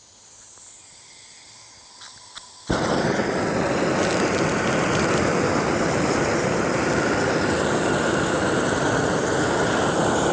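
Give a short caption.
Propane weed torch: gas hisses faintly and grows as the valve is opened, a few clicks.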